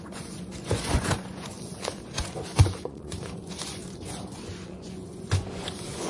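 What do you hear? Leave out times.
Plastic cling wrap pulled and crinkled around cookie dough, with hands patting and pressing the wrapped dough on a wooden counter, giving scattered soft knocks. A steady low hum runs underneath.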